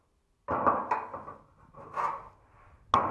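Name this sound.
hammer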